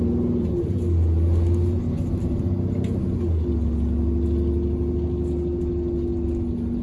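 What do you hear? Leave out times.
ADL Enviro 400 double-decker bus's diesel engine, heard from inside the saloon, pulling away and accelerating through the gears of its ZF automatic gearbox. The engine note rises and drops several times as it changes up.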